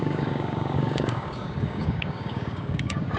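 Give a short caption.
A motor vehicle's engine running steadily.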